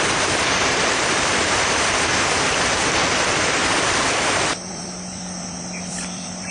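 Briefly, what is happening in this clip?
Loud, steady rush of fast river current running over a rocky bank.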